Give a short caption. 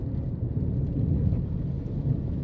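Road and engine noise inside a car moving at highway speed.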